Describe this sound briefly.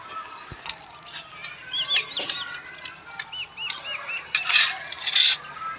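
Metal tongs and steel skewers clicking, clinking and scraping as grilled chicken pieces are pulled off the skewers into a clay platter, in irregular knocks with a longer run of scraping part way through. Chickens cluck now and then in the background.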